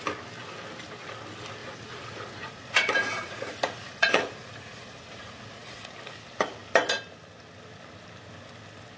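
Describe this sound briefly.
Sliced onions and cumin seeds frying in oil in a steel pot, a steady sizzle.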